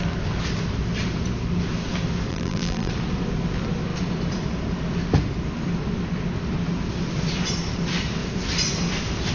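Steady low mechanical drone filling an underground car park, with one sharp click about five seconds in.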